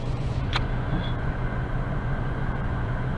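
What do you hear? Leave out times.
Double-decker bus idling at a standstill, heard from inside: a steady low engine hum.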